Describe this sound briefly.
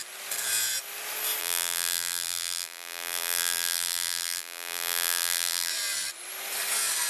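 Handheld angle grinder with an abrasive disc grinding a spring-steel knife blank, showering sparks.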